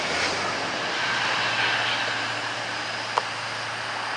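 The last cars of a long mixed freight train rolling away on the track, a steady rumble and hiss of wheels on rail with a low hum underneath. A single sharp click sounds about three and a half seconds in.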